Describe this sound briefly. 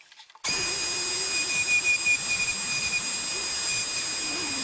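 Dremel rotary tool on a flex shaft spinning a tiny 1/8-inch diamond flame burr against wood, carving fine detail.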